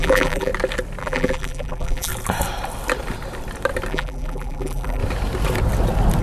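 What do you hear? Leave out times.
Cars passing outside, heard from inside a parked car as a low rush that swells and fades over a steady rumble, with scattered small clicks.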